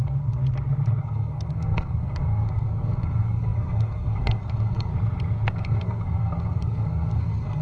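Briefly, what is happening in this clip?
Steady low rumble of wind and road noise on a GoPro Hero 4 Silver carried on a moving bicycle, with scattered sharp clicks and rattles.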